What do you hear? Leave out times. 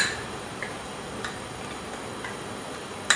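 A metal spoon stirring dry gram flour and spices in a small glass bowl.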